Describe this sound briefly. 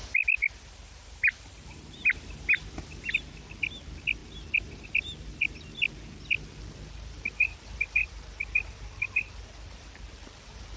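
Female quail calling from its cage.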